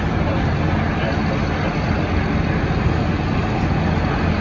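Steady low engine rumble with a constant hum underneath, unchanging throughout.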